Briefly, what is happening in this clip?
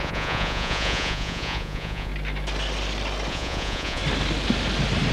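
Bicycle rolling along a gravel road.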